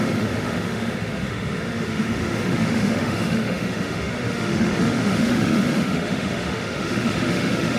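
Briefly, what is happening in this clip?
A long rake of empty timber wagons on a freight train rolling steadily past, a continuous noise of steel wheels running on the rails.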